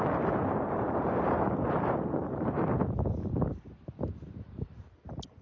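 Strong wind buffeting a phone's microphone: a loud, low rumble for about four seconds that then drops away to faint, intermittent gusts.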